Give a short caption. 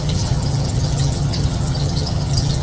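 Cajun sausage sizzling steadily in butter in a frying pan, a dense crackle of fine pops. A steady low hum runs underneath.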